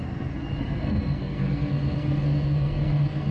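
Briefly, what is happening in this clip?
Cessna Citation Mustang's Pratt & Whitney Canada PW615F turbofan spooling up during engine start, heard inside the cockpit: a whine slowly rising in pitch over a steady low hum.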